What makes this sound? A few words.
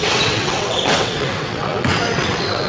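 basketball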